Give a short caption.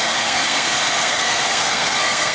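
BaByliss handheld hair dryer running steadily: a constant rush of blown air with a faint steady whine.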